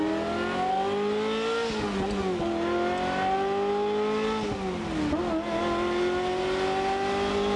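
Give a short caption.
Ferrari F355 Spider's V8 with a Capristo stage three exhaust, Fabspeed headers and high-flow catalytic converters, accelerating hard through the gears. The pitch climbs on each pull and drops at each upshift, with easing off between runs.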